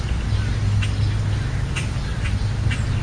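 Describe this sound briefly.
Short, faint bird chirps and calls scattered throughout, with birds feeding at a pile of food scraps on a lawn, over a steady low rumble.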